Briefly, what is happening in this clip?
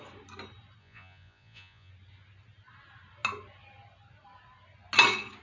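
Kitchen utensils handled while roti dough is being rolled out and spread.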